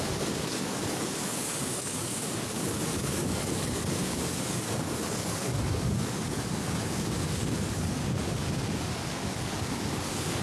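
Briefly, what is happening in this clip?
Typhoon storm-surge waves breaking and washing over a seawall in strong wind, with wind buffeting the microphone. The noise is steady.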